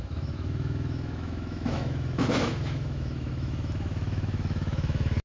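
A small engine running steadily with an even, rapid pulse and a brief noisy burst about halfway through; the sound cuts out for a moment near the end.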